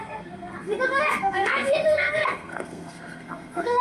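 A child talking loudly in a high voice for about a second and a half, starting about a second in, with brief voices at the start and the end.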